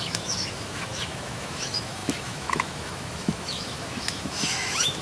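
A Belgian Malinois puppy eating food from a hand: faint, scattered chewing and smacking clicks.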